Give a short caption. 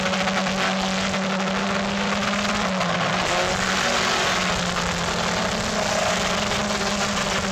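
Race car engines running on a dirt oval, loud and continuous, their pitch rising and falling as the cars accelerate and lift around the turns.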